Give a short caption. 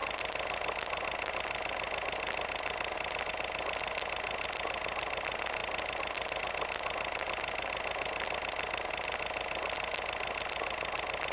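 Steady mechanical whirring with a cluster of fixed tones, and irregular clicks and crackle throughout: the sound of a film projector running.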